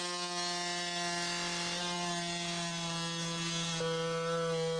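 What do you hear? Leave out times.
Cordless power tool running steadily and cutting into the plastic case of a 12 V lithium (LiFePO4) battery, a constant motor whine over a rasping hiss.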